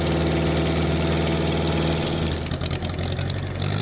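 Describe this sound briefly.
Old farm tractor's engine running as its front loader pushes a round bale.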